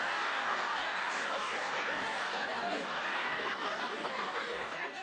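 Studio audience laughing, starting at once and slowly dying away toward the end.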